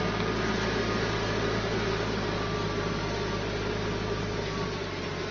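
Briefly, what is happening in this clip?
TYM T474 compact tractor's diesel engine running steadily under load as it drags a land plane through hard, dry clay soil, with the scraping rattle of dirt clods in the blade.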